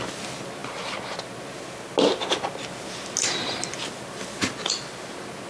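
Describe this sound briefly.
Hands unboxing an iPhone 13 Pro Max, working the cardboard box: scattered clicks, taps and rustles as the seal tab on the back is pulled, the box is turned over and set down, and the lid is lifted off.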